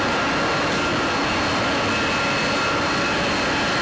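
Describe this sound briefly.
Airbus A321 jet engines running at taxi power: a steady, loud rush of engine noise with a few constant high whining tones.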